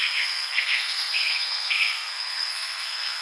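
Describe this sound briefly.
Tropical night-insect chorus.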